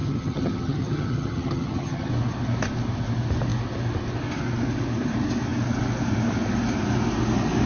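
A machine running with a steady low hum, with one faint click about three seconds in.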